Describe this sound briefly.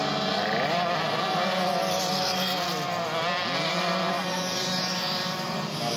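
Racing two-stroke mopeds lapping one after another, their high-revving engines rising and falling in pitch as each one passes and backs off for the roundabout, several often heard at once.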